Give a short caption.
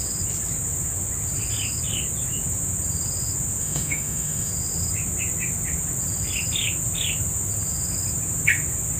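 Insects droning in a steady high band through the whole stretch.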